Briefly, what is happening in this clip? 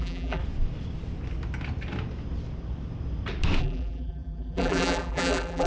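Kitchen handling sounds: scattered knocks and clicks of jars and containers being picked up and set down, and a cupboard and refrigerator door being worked.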